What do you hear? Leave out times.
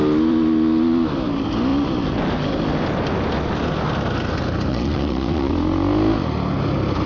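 2024 Kawasaki KX450X's 450 cc single-cylinder four-stroke engine running hard under race throttle. The revs climb and drop over and over as the rider works the throttle and gears.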